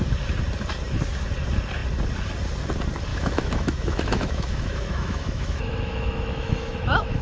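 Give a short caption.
Mercury outboard motor running steadily as the boat motors along, under heavy wind buffeting on the microphone.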